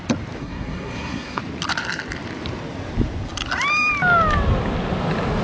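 A person's high, drawn-out exclamation about three and a half seconds in, rising then falling, followed by a shorter falling one. Underneath, a few light clinks of ice and metal from a stainless steel cocktail shaker as the drink is poured into plastic glasses.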